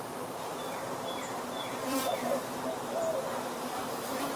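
Honeybees buzzing as they fly around a wooden hive's entrance, a steady hum that is briefly louder about two seconds in.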